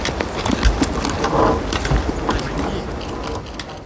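Running footsteps with loaded military gear rattling and knocking at each stride. The sound fades out and stops near the end.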